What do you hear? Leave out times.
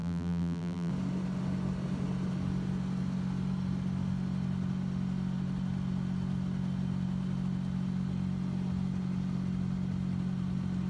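A canoe's small outboard motor running at a steady, unchanging throttle, a constant low engine hum as the canoe travels across the lake.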